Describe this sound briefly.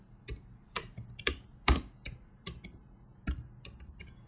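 Computer keyboard typing: a run of about seventeen separate, irregularly spaced keystrokes as a short command is typed into a command prompt and entered.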